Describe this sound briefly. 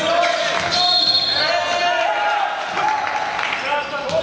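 A basketball bouncing on a hardwood court in a large, echoing sports hall, with voices throughout.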